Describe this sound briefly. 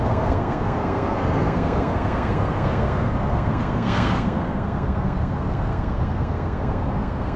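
Steady road traffic on a busy multi-lane street: cars and vans idling and driving past.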